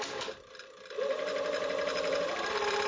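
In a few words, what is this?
sewing machine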